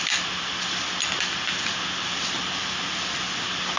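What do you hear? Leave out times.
Glock pistol being handled, giving a scattered series of light, sharp mechanical clicks.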